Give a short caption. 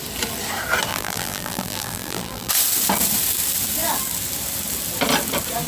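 Pancake sizzling in a hot non-stick frying pan as it is flipped with a slotted metal spatula.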